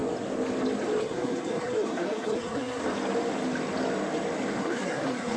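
Planetary mixer running, its motor and gear drive giving a steady whirring hum with a few held tones.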